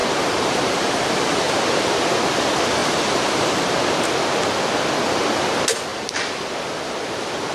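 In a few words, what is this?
crossbow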